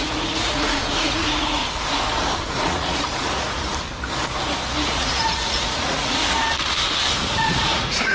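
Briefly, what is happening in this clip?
Wind rushing over an action camera's microphone while an electric mountain bike rolls over a concrete car park deck: a steady rushing noise with a low rumble from the tyres.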